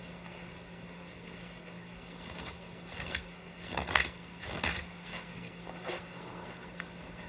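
Mora 106 carving knife shaving oak: a handful of short slicing cuts, each a quick scrape, starting about two and a half seconds in and loudest around the middle, after a near-silent start.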